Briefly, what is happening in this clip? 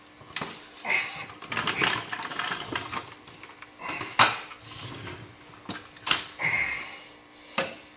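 Irregular metal clunks, clinks and scrapes as a 1963 Corvette's rear differential is lowered on a floor jack with a transmission stand and worked out from under the car.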